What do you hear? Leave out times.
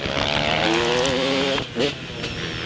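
Motocross bike engine revving hard under throttle, its pitch climbing repeatedly through the gears and falling away when the throttle is shut, with wind and dirt hiss, heard close up from the rider's helmet.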